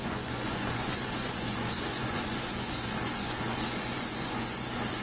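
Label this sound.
spray can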